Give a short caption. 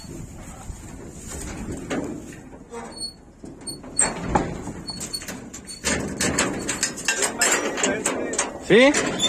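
Knocks and rattling of cattle being moved in a metal stock trailer.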